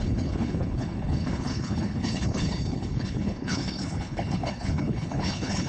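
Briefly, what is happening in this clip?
Covered hopper cars of a slow freight train rolling past close by: a steady rumble of wheels on rail with clickety-clack over the joints and a few faint high wheel squeals. Wind buffets the microphone.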